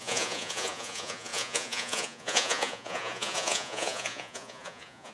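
Plastic snack packaging crinkling and rustling in irregular crackles as it is handled.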